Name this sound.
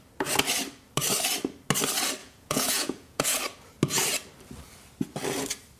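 putty knife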